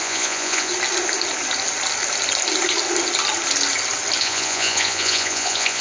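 Marinated, rice-flour-coated chicken pieces deep-frying in hot oil in a kadai: steady sizzling with scattered crackles.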